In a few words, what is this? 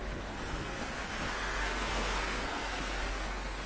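ocean waves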